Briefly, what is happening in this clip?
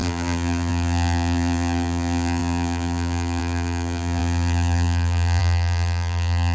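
Caterpillar D6R XL bulldozer's diesel engine working, its pitch rising and falling repeatedly as load and throttle change.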